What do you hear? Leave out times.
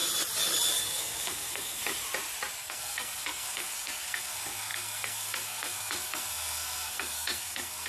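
Power sanding of a carved wooden panel.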